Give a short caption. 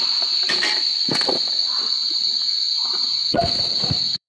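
Steady high-pitched drone of forest insects, with scattered knocks and rustles as cut log sections are handled.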